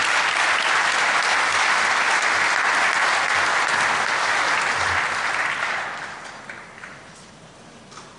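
Audience applauding, dying away about five and a half to six and a half seconds in.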